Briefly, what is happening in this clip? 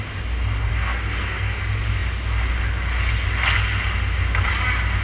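Ice hockey rink during play: skate blades scraping and carving on the ice.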